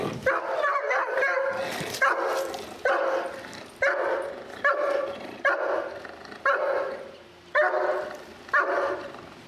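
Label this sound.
dog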